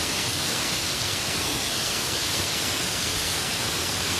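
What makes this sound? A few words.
rain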